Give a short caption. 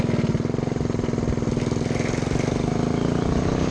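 Coleman CT100U mini bike's Predator 212 Hemi single-cylinder four-stroke engine running under way, its note dipping again and again as it is ridden over rough ground.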